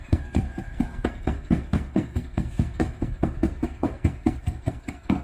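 Wooden pestle pounding chili and garlic in a mortar: a steady rhythm of knocks, about four a second.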